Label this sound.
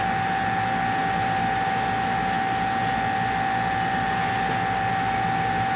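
machine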